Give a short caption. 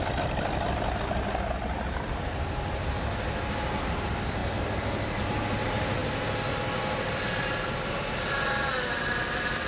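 1971 Plymouth 'Cuda's 426 Hemi V8 idling steadily.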